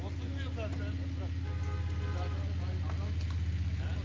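Engine of an armoured police vehicle idling close by: a loud, steady low hum with a fast, even pulse. Faint voices sound over it.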